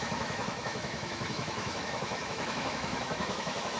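Indian Railways passenger train running at speed, heard from inside the coach at a barred window: a steady, dense rumble of wheels on rails with the coach rattling.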